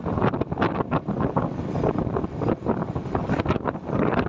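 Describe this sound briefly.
Wind buffeting the microphone of a moving motorbike, a loud, uneven rush with the riding noise underneath.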